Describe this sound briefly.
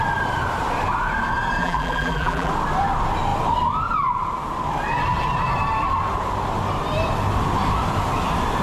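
Loud, steady rushing of water and a rider sliding down an enclosed waterslide tube.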